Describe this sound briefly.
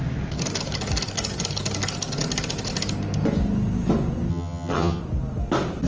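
Coconut half scraped on a hand-cranked coconut grater.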